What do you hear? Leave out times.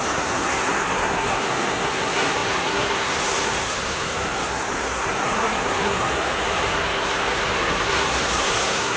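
Ocean surf.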